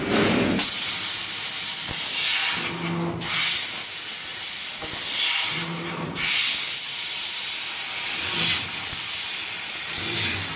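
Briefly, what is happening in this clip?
Fiber laser tube cutting machine cutting a rectangular steel tube.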